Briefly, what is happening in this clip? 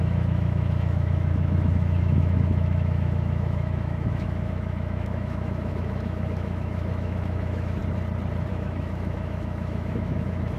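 Narrowboat's diesel engine running steadily at low revs, heard from the stern beside the tiller.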